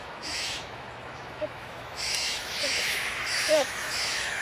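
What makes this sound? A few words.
bird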